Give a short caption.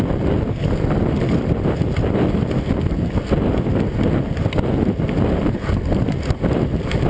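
Steady wind rumble buffeting the camera's microphone as a mountain bike rides fast down a gravel road, mixed with the rumble of the tyres on the gravel.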